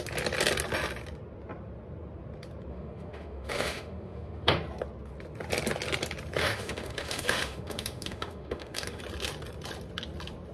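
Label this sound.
plastic bag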